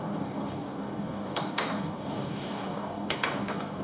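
A few light clicks and clinks of a porcelain plate being handled while food is rolled on it, over a steady low hum.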